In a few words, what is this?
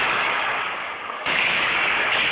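gunfire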